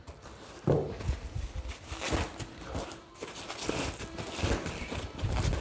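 Plastic bags and foam packing sheet crinkling and rustling as they are handled and pulled out of a cardboard box. There is a sharp click at the start and a knock about half a second in.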